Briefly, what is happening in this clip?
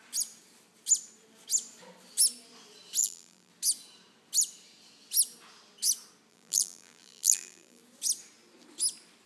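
Baby green-cheeked conures giving short, high-pitched chirps, the food-begging calls of hand-fed parrot chicks. An irregular flurry comes first.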